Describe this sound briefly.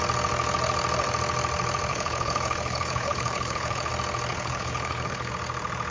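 2001 Dodge Ram's 5.9-litre 24-valve Cummins turbo diesel idling steadily.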